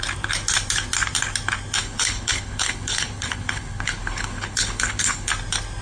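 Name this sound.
spoon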